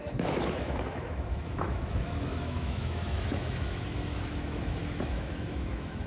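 Fireworks going off all around the town: a continuous rumble of distant bursts, with a sharper bang about half a second in and scattered fainter cracks.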